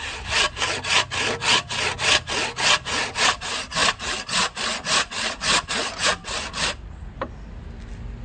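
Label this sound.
hand saw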